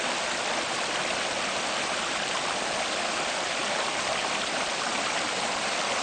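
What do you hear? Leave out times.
Water of a small waterfall pouring and splashing over mossy rocks, heard close up: a steady, unbroken rush that stays at the same level throughout.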